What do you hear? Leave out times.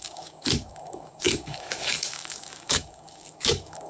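Glossy slime being stretched, folded and pressed by hand, giving sharp pops and crackles at irregular intervals, with about eight louder pops.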